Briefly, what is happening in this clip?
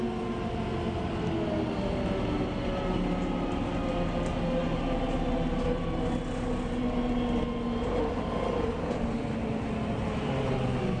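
Ikarus 260.46 city bus heard from inside, its diesel engine and drivetrain running under way.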